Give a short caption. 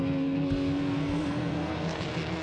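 Race car engine running hard at high revs.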